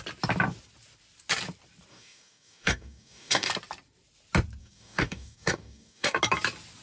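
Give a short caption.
Dry split kindling sticks clacking and knocking against each other and the stone floor as they are handled and laid out, in irregular sharp knocks with some heavier thuds.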